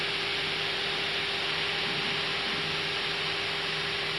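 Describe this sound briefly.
Steady Airbus A320 cockpit background noise with the aircraft stopped, waiting for departure: an even hiss from ventilation and idling engines, with a constant electrical hum.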